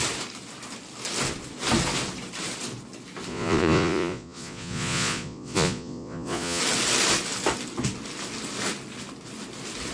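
Clear plastic packaging rustling and crinkling as a folded stroller is pulled out of its bag. A sharp knock from the stroller frame comes about four seconds in, and a smaller one about two seconds later.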